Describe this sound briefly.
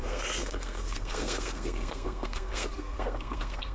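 Close-up eating sounds of someone biting and sucking the flesh out of a large raw marinated shrimp in its shell: wet, irregular clicks and crackles of shell and flesh.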